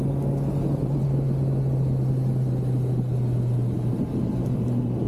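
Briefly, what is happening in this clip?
Kawasaki Z900's inline-four engine running under way.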